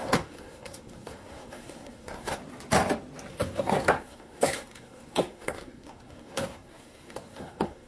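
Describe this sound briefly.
A cardboard parcel being opened by hand: a blade scratching through packing tape, tape ripping, and cardboard flaps being pulled open, in a series of short scrapes and rips.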